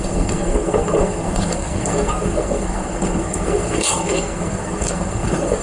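Light knocks and clinks around a pan of hot water with cauliflower florets in it, over a faint steady background, with one sharp clink about three and a half seconds in.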